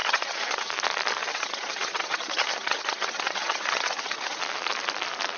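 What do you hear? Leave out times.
Steady heavy rain, a dense patter of drops, with no aircraft engine yet audible above it.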